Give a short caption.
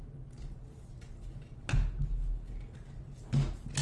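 A stack of 2020 Bowman Draft baseball cards being flipped through by hand, the cards clicking and snapping against each other as each one is slid off the front of the stack, with a handful of sharper snaps at irregular gaps among fainter ticks.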